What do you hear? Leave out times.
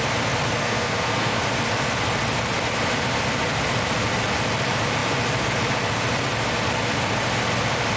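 Aeronca 7AC Champion's four-cylinder piston engine and propeller running steadily in cruise, heard from inside the cockpit together with the rush of the airflow.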